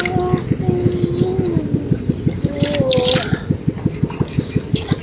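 A hand sloshing and squelching in a muddy, water-filled hole, with water dripping and trickling. A human voice holds a few drawn-out, gliding notes over it.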